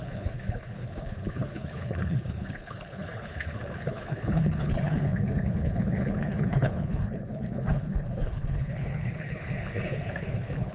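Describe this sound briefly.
Muffled underwater rumble picked up through a camera housing while scuba diving.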